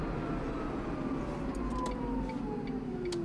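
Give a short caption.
Smart electric car's drive motor whining over tyre and road noise inside the cabin.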